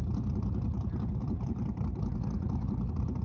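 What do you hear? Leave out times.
Drag race car engines running with a loud, steady low rumble.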